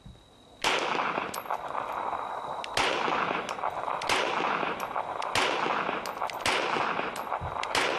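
A compensated SIG P320 X5 Legion 9mm pistol fired six times in slow, deliberate single shots, about a second and a quarter apart, starting about half a second in. Each shot has a long ringing echo.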